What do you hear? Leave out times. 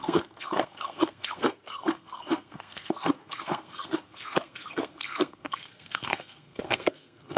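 Crunching and chewing of thin, brittle crisp sheets.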